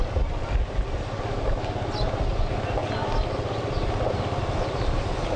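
Motorcycle engine running at low speed under heavy wind rumble on the microphone, a steady low roar.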